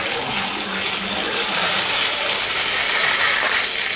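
Dry basmati rice poured from a plastic bag into a glass measuring jug: a steady rush of grains, with one sharp click near the end.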